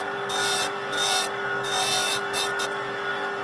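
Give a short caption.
Wood lathe motor humming steadily while a turning chisel scrapes and cuts the spinning karin (Chinese quince) wood knob blank, a rough scraping noise in many quick, uneven strokes.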